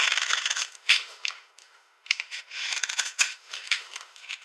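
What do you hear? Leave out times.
Knife blade cutting into a dry bar of soap, the scored surface breaking off in small cubes with dense, crisp crackling crunches.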